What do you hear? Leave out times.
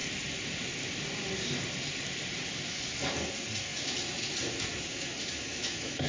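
Heavy rain heard through a closed window: a steady, even hiss.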